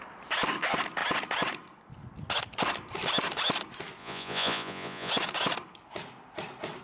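Airsoft gun firing rapid, sharp shots in several short bursts.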